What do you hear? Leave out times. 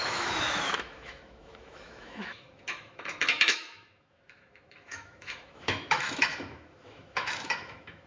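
Cordless drill boring a small pilot hole through steel angle iron.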